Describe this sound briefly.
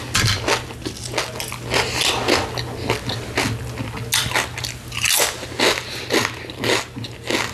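Close-miked crunching and chewing of potato chips, many sharp crunches in quick succession.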